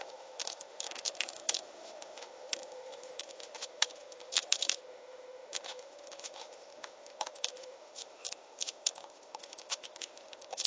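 Small stones clicking and knocking against one another as they are picked out of a rubber basin and set by hand around a plastic drain pipe, in irregular clacks, over a faint steady hum.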